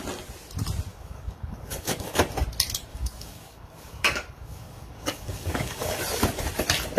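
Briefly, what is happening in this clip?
Handling of a shipping box and its paper contents: scattered rustles, clicks and taps.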